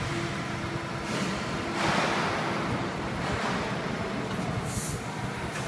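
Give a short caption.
Injection moulding machine cycling a flip-top cap mould.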